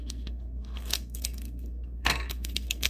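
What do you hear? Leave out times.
Wrapper of a compressed compact towel being torn open and crinkled by hand.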